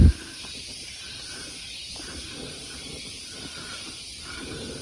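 Steady high hiss of cicadas and other forest insects, with a brief low thump right at the start.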